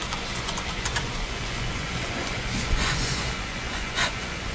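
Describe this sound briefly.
Slow, scattered keystrokes on a computer keyboard as a short name is typed.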